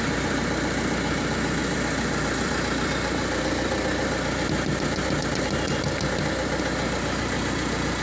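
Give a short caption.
A car engine idling steadily.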